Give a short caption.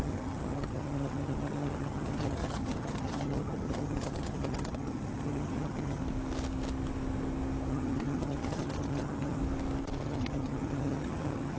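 Triumph Speed 400's single-cylinder engine accelerating under way.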